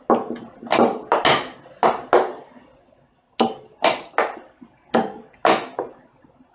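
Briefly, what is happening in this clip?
Quick knocks of plastic chess pieces being set down on a roll-up board and hands hitting a Tempest phone chess clock, the rapid back-and-forth of a bullet chess game.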